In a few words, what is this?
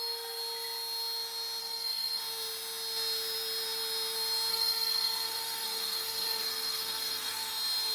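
router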